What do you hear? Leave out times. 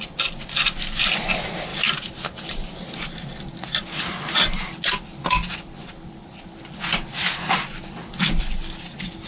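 Irregular metal clicks, taps and scrapes of an Allen key being fitted and turned in the bolts of an e-scooter's rear wheel mount, with gloved hands handling the parts. A few of the clicks are sharper.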